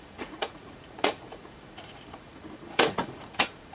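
Sharp plastic clicks and snaps from a Canon PIXMA iP110 portable printer's cover and trays being handled, about six in all, the loudest pair about three seconds in.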